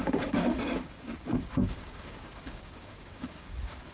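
Plywood cabinet box knocking and rubbing as it is lifted and pushed up into place against the ceiling and wall: a knock at the start with some scraping, then two short knocks about one and a half seconds in.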